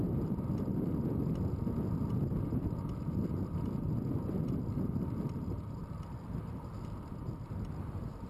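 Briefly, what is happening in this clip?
Steady low rumble of wind buffeting and road noise on a handlebar-mounted GoPro Hero 2 as the bicycle rolls along a paved road, slowly swelling and easing.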